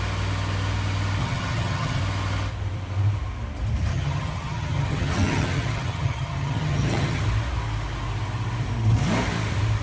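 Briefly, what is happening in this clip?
Ford 5.0 pushrod V8 running at a steady idle.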